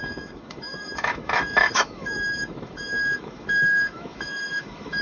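A vehicle's reversing alarm beeping steadily, about three beeps every two seconds, over a low crowd murmur. A brief rattle of three short noisy bursts comes about one and a half seconds in.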